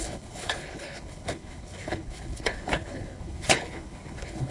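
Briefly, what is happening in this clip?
Scattered light clicks, taps and rubbing as gloved hands work a carburetor and its choke linkage loose from a Cummins Onan QG 4000 RV generator's engine.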